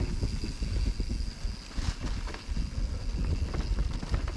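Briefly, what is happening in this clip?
Mountain bike riding a dirt trail, heard through a ride-mounted camera: wind buffeting the microphone and an uneven rumble from the ride, with scattered clicks and rattles and a faint steady high tone.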